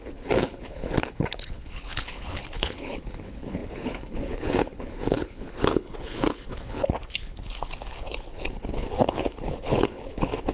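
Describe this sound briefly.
Shaved ice being bitten and chewed, a dense run of crisp crunches and crackles.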